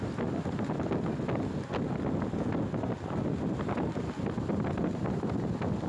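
Heavy wind buffeting on the microphone of a phone carried on a moving motorcycle, with motorcycle engines running under it.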